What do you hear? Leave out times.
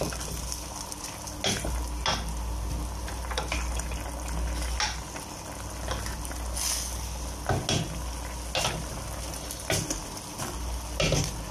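A wooden spatula stirring a chunky chicken stew in a steel pot. The spatula scrapes and knocks against the pot at irregular moments over a steady cooking hiss.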